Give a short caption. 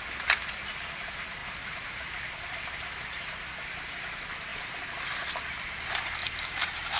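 Steady high-pitched drone of insects. A few light clicks and rustles come from bamboo being handled on dry leaf litter.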